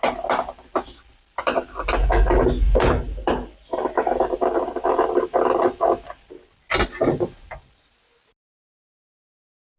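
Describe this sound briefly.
Phillips screwdriver working a screw out of the plastic control panel of a Consul CWC10 top-load washing machine: a run of clicks, taps and scraping.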